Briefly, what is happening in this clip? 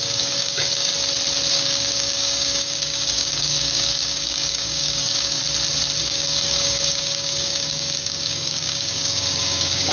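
Boiled black chickpeas with onion frying in a little oil in a kadai, sizzling steadily.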